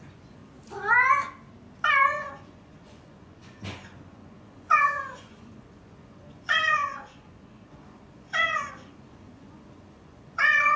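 A cat meowing six times, about every two seconds. These are lonely calls from a cat left alone, crying for its absent owners to come back.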